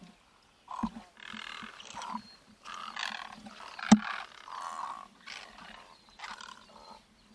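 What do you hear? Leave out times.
Croaking calls of many wading egrets and herons, short harsh calls overlapping and coming in irregular bursts.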